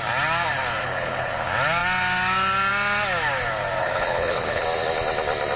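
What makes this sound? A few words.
chainsaw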